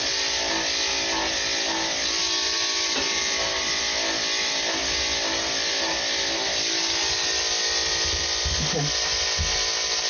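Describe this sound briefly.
Electric dog grooming clippers running steadily as they shave through a heavily matted coat, a constant motor hum with a hiss of cut fur.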